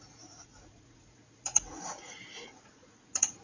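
A few isolated clicks at a computer keyboard and mouse: one a little under two seconds in, another near three and a half seconds, and one at the very end, with faint room tone between.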